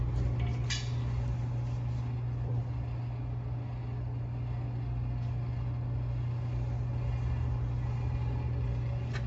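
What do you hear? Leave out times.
Glass-door display cooler's refrigeration compressor running with a steady low hum after being recharged with refrigerant gas.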